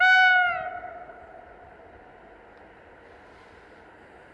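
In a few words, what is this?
train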